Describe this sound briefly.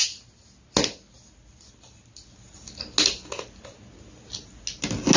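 Screw cap being twisted off a plastic drink bottle, close to the microphone.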